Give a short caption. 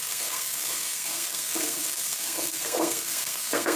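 Shrimp fried rice sizzling in a hot nonstick wok while a wooden spatula stirs and scrapes it in irregular strokes, the rice being dry-fried so the grains stay separate.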